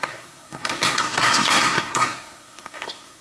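Plastic solder-paste syringe being handled and pressed onto a plastic transparency stencil: a quick flurry of clicks and crackles about a second in, lasting a second and a half, then a few faint clicks.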